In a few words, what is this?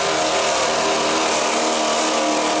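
diesel truck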